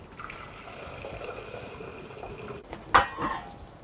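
Alder-leaf dye liquid poured in a steady stream from a stainless steel pot into an enamel saucepan for about two and a half seconds, then a single metal clunk as the pot is set down.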